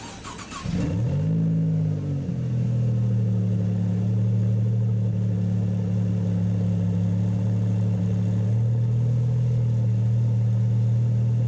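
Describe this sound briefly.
Maserati MC20's twin-turbo V6 cold-starting.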